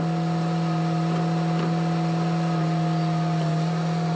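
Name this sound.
skid steer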